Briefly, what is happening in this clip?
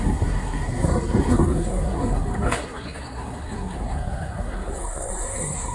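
Iveco Stralis side-loader garbage truck's automated arm lifting a recycling bin and tipping it into the hopper, the diesel engine and hydraulics running under load.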